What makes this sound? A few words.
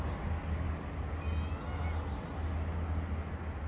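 cat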